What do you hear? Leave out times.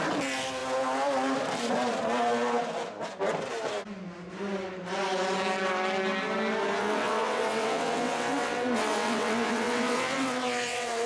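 Rally car engines revving hard through a bend, the pitch climbing through each gear and falling back on lifts and shifts, several times over as one car after another passes.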